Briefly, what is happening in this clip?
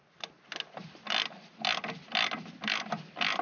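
A short burst of an impact wrench hammering at a nut on truck steering linkage.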